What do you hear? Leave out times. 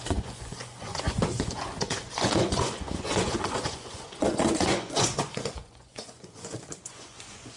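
A taped cardboard box being pulled open and handled: irregular rustling, crinkling and scraping of cardboard and packing.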